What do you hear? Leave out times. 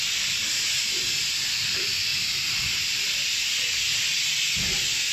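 Steady, loud air hiss from a running rigid box making machine, unbroken throughout, with faint low knocks underneath.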